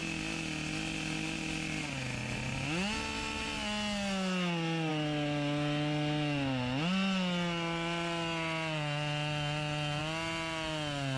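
Husqvarna 572 XP two-stroke chainsaw with a full-skip chain at full throttle, cutting through a log. The engine pitch sinks slowly as the chain bites into the wood and jumps back up, twice, with another dip near the end.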